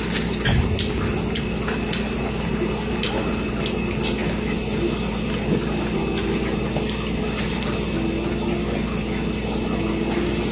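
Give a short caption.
Mouth sounds of chewing crusty grilled panini toast with stretchy melted cheese: scattered small crunching clicks, over a steady low hum.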